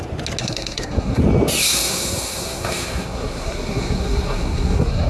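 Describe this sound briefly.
Train noise at a platform while stepping aboard.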